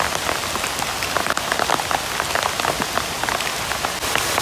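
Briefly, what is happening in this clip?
Large plastic tarp crinkling and rustling as it is unfolded, shaken out and thrown over a stick-frame shelter.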